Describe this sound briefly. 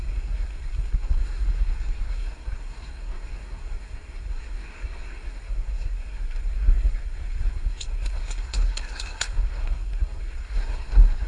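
Shallow river water running around a drifting kayak: a steady hiss over a low rumble.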